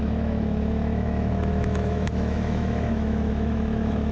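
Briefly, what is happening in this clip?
An off-road 4x4's engine running steadily at low speed on a rough trail, with a few brief clicks and rattles.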